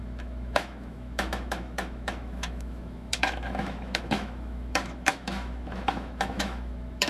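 Fingertip taps on the bottom head of a 14x6.5 birch/walnut snare drum, struck near one tension rod after another to check the tension around the head. The taps are short and irregularly spaced, about a dozen. Some spots sound looser than others, so the tension is still uneven.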